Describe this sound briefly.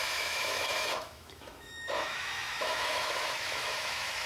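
Cordless drill running in short bursts to spin a cylinder-head valve through a piece of sprinkler tubing, with valve lapping compound grinding between the valve face and its seat. The grinding is the sound wanted when lapping the valves to seal in the head.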